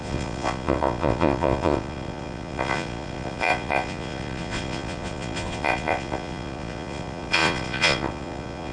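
Metal kitchen clatter from lifting fries out of a small electric deep fryer and tipping them onto a plate. A quick run of about six knocks comes about half a second in, followed by a few pairs of sharp clinks.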